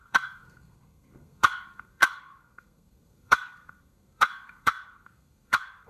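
Wooden turkey box call making clucks: the lid is held nearly closed with a little pressure and popped off the side. This gives about eight short, sharp clucks at uneven spacing, each with a brief ring.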